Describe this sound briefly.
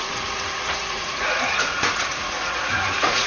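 Chopped bacon sizzling in hot fat in a stainless steel pot as its fat renders out.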